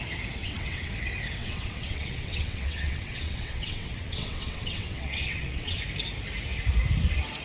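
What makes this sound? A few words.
bird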